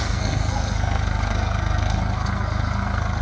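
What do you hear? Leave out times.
Swaraj 744 XT tractor's three-cylinder diesel engine working hard, pulling a heavily loaded trailer so that the front wheels lift off the road.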